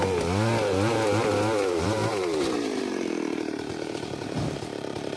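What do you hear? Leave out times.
Stihl MS 382 two-stroke chainsaw cutting through a sengon trunk.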